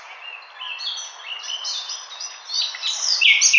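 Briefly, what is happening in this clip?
Songbirds chirping and singing in phrases of rapid trills and short whistled notes, separated by short pauses.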